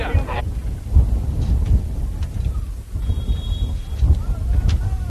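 Wind rumbling on an outdoor microphone, with faint distant voices shouting across the field.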